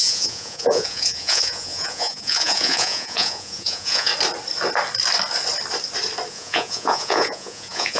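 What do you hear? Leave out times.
Cat clawing and digging at the edge of a rug on a wooden floor, after a plastic toy hidden underneath.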